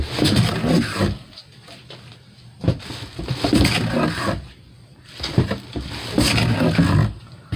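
Shrink-wrapped scrapbook albums being handled and pulled out of a cardboard box: crinkling plastic wrap and cardboard scraping, in three bursts of rustling.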